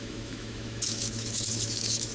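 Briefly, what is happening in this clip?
Aluminium foil and paper strip from a burst electrolytic capacitor crinkled and pulled apart by hand.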